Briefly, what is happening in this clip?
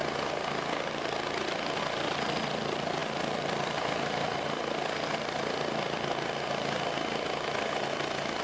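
Turbine helicopter running steadily, a constant rush of engine and rotor noise with a thin, high turbine whine over it.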